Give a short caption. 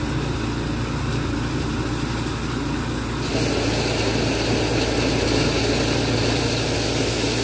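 A small engine or motor running steadily.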